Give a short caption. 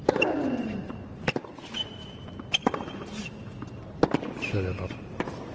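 A tennis rally on a hard court.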